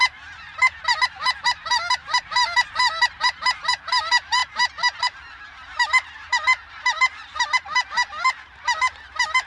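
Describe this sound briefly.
Snow geese calling.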